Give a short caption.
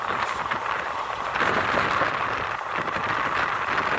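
Steady rushing noise of a passenger train running at speed, heard from its open door: wheels on the rails with scattered clicks, mixed with wind.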